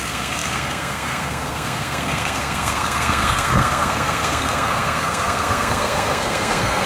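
Steady low rumble of vehicle engines, swelling a little in the middle and easing off again.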